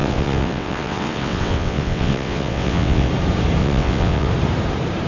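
Sea surf breaking and washing over shore rocks: a steady, even rush of water.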